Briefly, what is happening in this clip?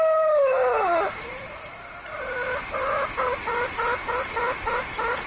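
Rooster crowing.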